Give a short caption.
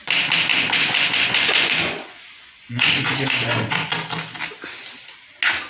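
Kitchen knife slicing red onion on a plastic cutting board, in runs of quick taps of the blade on the board.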